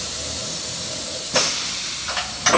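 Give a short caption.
Chevalier CNC vertical machining center running a program, its air blast hissing steadily, with a few sharp clicks from the machine.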